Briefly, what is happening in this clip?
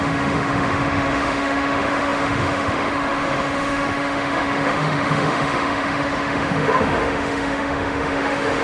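JCB 3DX backhoe loader's diesel engine running steadily as the backhoe digs, with a constant hum and a few faint knocks.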